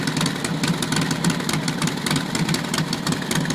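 1939 Harley-Davidson Knucklehead's overhead-valve V-twin idling steadily on freshly replaced valves, a fast, even string of exhaust pulses.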